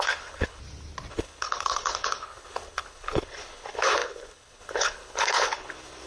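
Small plastic toy kitchen pieces handled and set down on a wooden floor: scattered light clicks and taps, a quick cluster about two seconds in, and louder knocks about four and five and a half seconds in.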